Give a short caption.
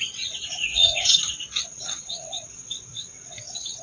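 Chickens.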